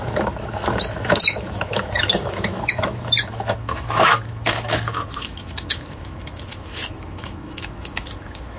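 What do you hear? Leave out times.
Clicks, taps and plastic clatter as acrylic cutting plates, a metal snowflake die and glitter cardstock are handled on a hand-cranked Sizzix Big Shot die-cutting machine. The plate sandwich is cranked through the machine's rollers.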